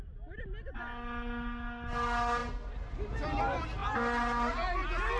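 A car horn sounds one steady blast of about a second and a half, then a short toot about a second and a half later, over the voices of a crowd talking.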